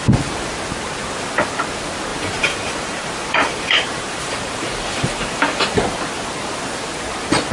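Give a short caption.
Scattered light taps and clicks of a steel square tube, a marker pen and a metal-edged try square being handled and set down on a wooden workbench.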